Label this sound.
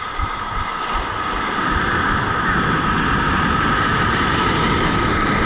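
surf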